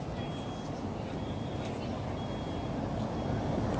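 Street traffic noise: a low, steady rumble that grows louder toward the end as a vehicle approaches.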